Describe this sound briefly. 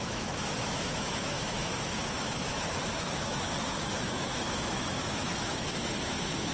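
Waterfall running high after heavy rain: a steady, loud rush of churning white water.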